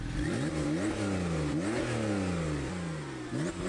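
2017 Porsche 911 Carrera 4S's twin-turbocharged flat-six revved about four times through its exhaust, each rev rising quickly and falling away more slowly.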